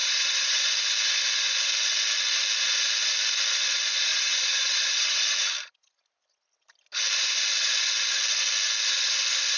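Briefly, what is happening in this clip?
Wood lathe running with a cutting tool scraping a spinning wooden spindle: a steady motor hum mixed with the noise of the tool on the wood.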